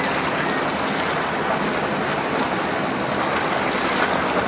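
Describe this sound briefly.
Bulk carrier passing at sea: a steady low engine hum under a steady rush of wind and water noise.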